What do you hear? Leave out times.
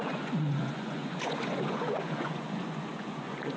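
Double-bladed kayak paddle dipping and pulling through calm lake water.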